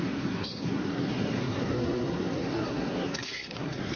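Motor vehicle engine running steadily close by amid street traffic, a continuous drone that shifts in pitch a few times.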